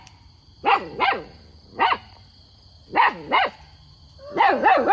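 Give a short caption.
A dog barking.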